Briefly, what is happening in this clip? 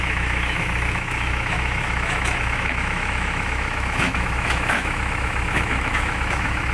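JCB 3DX backhoe loader's diesel engine running steadily while the backhoe arm works, with a few short knocks.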